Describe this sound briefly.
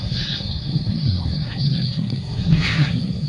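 Open-field ambience: a steady high insect drone over a constant low rumble, with a few short rasping sounds scattered through it.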